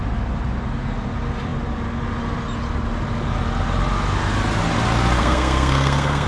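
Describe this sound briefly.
Road traffic.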